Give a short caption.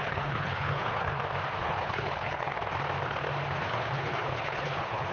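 AH-64 Apache attack helicopter's twin turbine engines and main rotor running steadily as it lifts off and hovers low.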